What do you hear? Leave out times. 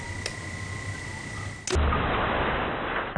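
A Prime Rize compound bow shot.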